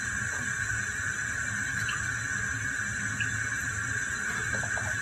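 Steady low hum with a constant high-pitched whine over it, and a couple of faint ticks.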